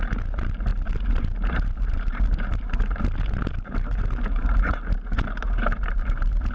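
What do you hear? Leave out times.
Wind buffeting the camera microphone on a Trek Remedy 9 mountain bike riding down a dirt singletrack, with a steady rumble of tyres on dirt and many small rattles and knocks from the bike over rough ground.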